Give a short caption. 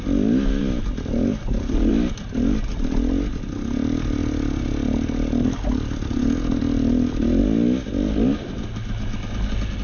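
KTM enduro dirt bike engine being ridden, the throttle opening and closing so the revs rise and fall again and again, with some rattling clatter.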